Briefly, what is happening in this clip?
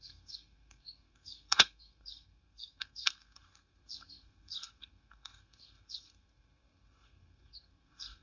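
Small birds chirping in short, high, repeated calls.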